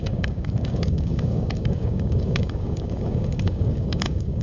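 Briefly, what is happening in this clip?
Fire crackling and popping over a low steady rumble.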